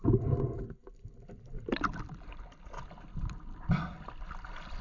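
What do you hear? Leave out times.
Seawater splashing and gurgling around a swimmer's camera as it passes between the surface and underwater, with several sudden sharp knocks.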